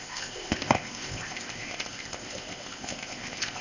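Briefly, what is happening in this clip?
A metal wire whisk beats eggs in a glass bowl.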